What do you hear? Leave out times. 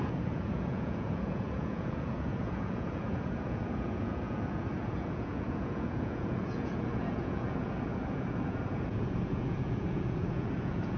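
Steady cabin noise of an Airbus A380 in flight: an even, deep rush of airflow and engines.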